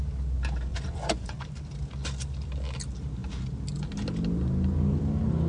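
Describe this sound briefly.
Chewing with soft mouth clicks over the low, steady rumble of a car cabin.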